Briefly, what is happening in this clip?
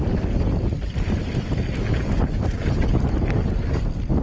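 Wind rushing over the action camera's microphone and tyres rolling on a dry dirt trail as a prototype Forestal electric mountain bike descends. Occasional short clicks and rattles come from the bike.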